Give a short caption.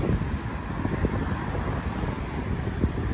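Road traffic on a city street, with cars and vans passing close by and wind buffeting the microphone.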